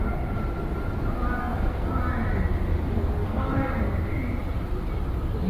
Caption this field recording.
Dharma meeting, traffic sound, Binaural recordings, Sony PCM D100+ Soundman OKM II